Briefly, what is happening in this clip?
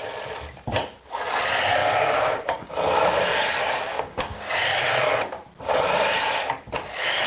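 Linear ball bearings rolling along round steel guide shafts as a home-built CNC's aluminium Z-axis plate is pushed back and forth by hand.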